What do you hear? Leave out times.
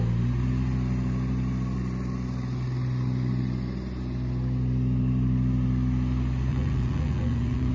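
Kubota KX018-4 mini excavator's three-cylinder diesel engine running steadily while the boom, slew and tracks are worked, its note dipping and recovering several times.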